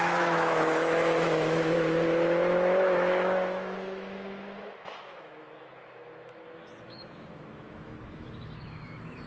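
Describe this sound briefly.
A Mini hatchback passes at speed on a race track with its engine running hard, its pitch sliding as it goes by. After a quieter stretch with faint bird chirps, several cars approach and pass one after another, their engine notes overlapping and rising and falling.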